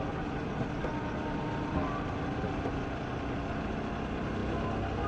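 Motorcycle engine running steadily while riding on the road.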